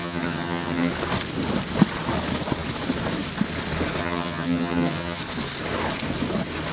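Underwater sound picked up by a camera held below the surface: a steady rushing, crackling water noise with scattered short sharp clicks.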